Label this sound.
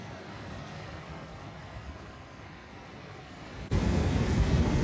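ocean waves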